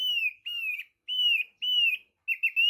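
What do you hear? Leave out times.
Thick-billed white-eye (opior paruh tebal) singing.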